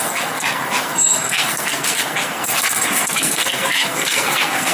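Small dogs scuffling in a dominance tussle, with short, faint dog noises and scattered light clicks and scuffles.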